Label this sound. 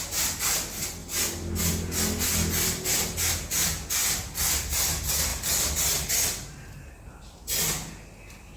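scrubbing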